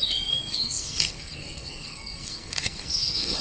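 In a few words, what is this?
birds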